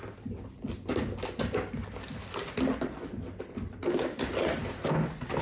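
Cardboard box and packing material rustling, crinkling and scraping as a parcel is unpacked by hand, with irregular taps and crackles.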